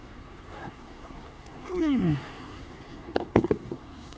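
Steady rush of river rapids in the background. About two seconds in, a short cry slides down in pitch, and around three and a half seconds in come a few sharp clicks or knocks, the loudest sounds.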